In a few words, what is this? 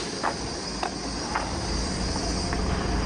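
truck engine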